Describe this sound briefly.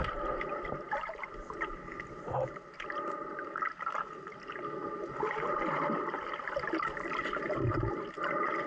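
Underwater sound heard through a diving camera: muffled swirling and gurgling of water as a snorkeler moves and digs into the sandy seabed, with occasional short knocks and a few faint steady tones throughout.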